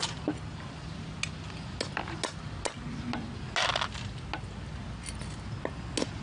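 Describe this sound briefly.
Kitchen knife chopping on a round wooden chopping board: sharp, separate knocks at an uneven pace, sometimes two or three in quick succession.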